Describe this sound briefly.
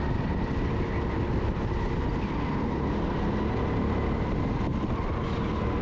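Engine of an SR5 200cc four-stroke rental kart running hard under way.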